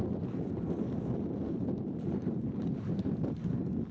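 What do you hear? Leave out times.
Wind buffeting the microphone over a steady hiss.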